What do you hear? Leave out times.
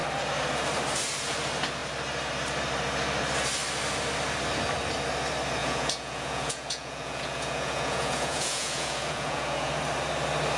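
Automatic doypack stand-up pouch filling and capping machine running with a steady mechanical hum.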